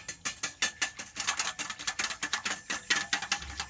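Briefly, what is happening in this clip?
Wire whisk beating water in a stainless steel bowl.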